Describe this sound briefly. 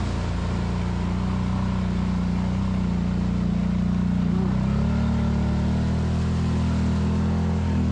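ATV engine running, its pitch shifting up and down with the throttle.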